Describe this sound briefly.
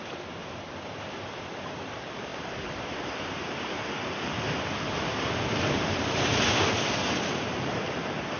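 Ocean surf washing over a rocky shore, recorded in stereo through a blimp-shielded microphone.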